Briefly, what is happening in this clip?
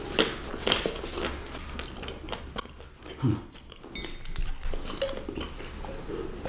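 Close-up ASMR eating sounds: biting into and chewing chocolate bars and chocolate-coated cakes, with irregular crisp snaps, crunches and wet mouth sounds.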